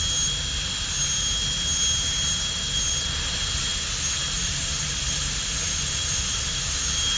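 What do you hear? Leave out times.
High-speed dental handpiece with a steady high whine and hiss, its bur cutting a typodont tooth to reduce the walls for a crown prep. The whine dips briefly a couple of times as the bur is lifted or pressed.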